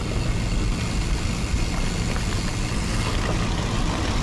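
Steady rumble of a moving vehicle on the road: engine and tyre noise, even throughout.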